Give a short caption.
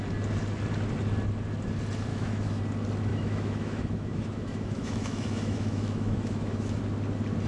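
Steady low drone of a passing container ship's engine, with wind rushing on the microphone.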